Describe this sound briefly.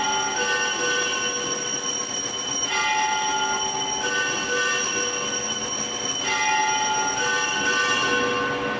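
Altar bells ringing at the elevation of the chalice.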